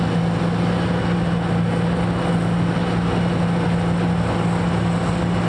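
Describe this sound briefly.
John Deere 2066 combine harvester running steadily while harvesting, its diesel engine and threshing machinery making a constant low drone with a thin, steady high whine over it.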